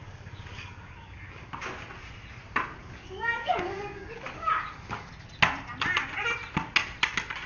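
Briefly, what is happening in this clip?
Children calling out and shouting while playing, in short bursts.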